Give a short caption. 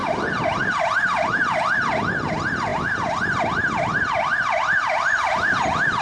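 Emergency vehicle siren on a rapid yelp.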